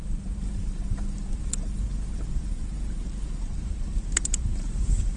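Boat motor running with a steady low hum while the boat holds nearly still. A quick run of three sharp clicks comes a little before the end, and a louder low thump right at the end.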